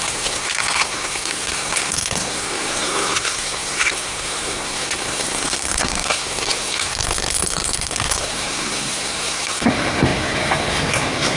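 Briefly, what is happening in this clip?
Scattered clicks, taps and knocks of metal parts being handled and fitted as a three-phase submersible sewage pump is reassembled, including hammer taps on the impeller.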